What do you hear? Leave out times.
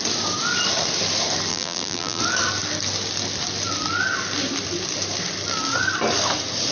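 Cooked vermicelli being stir-fried in a steel pan: a soft frying sizzle with the scrape of a spatula and scattered knocks of it against the pan.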